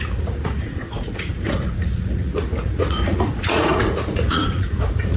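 A few faint clicks of a metal spoon and chopsticks against ceramic bowls during a meal, scattered a second or so apart, the loudest about four and a half seconds in.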